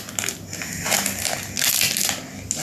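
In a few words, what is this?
card packet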